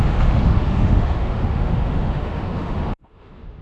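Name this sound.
wind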